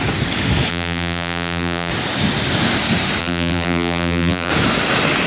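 Sea waves breaking and surging against a stone sea wall, with wind buffeting the microphone.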